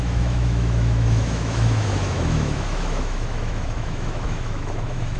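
Glastron 007 runabout under way, its engine running with a steady low drone over the rush of water and wake spray and wind on the microphone. The engine note shifts about one and a half seconds in.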